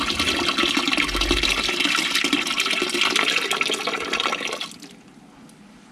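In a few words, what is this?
washing machine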